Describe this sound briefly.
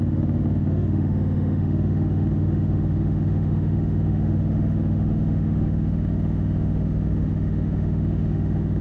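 Triumph Scrambler 1200 XC's 1200 cc parallel-twin engine under way.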